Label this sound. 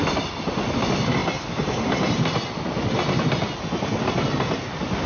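freight train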